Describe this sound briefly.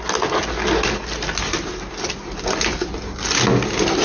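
Clear plastic wrapping around light bulbs crinkling and rustling as it is handled, with cardboard packaging being moved.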